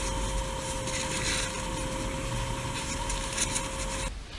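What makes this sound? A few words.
paper rustling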